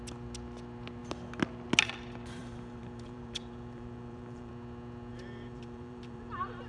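Sharp pops of a tennis ball off a racket and the hard court, the loudest pair about one and a half seconds in with a few fainter ones after, over a steady mains hum. A short squeak near the end.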